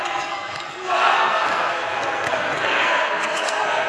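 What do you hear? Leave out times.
Futsal match sound in a large sports hall: the ball thudding off players' feet and bouncing on the hard court, with shouting voices echoing.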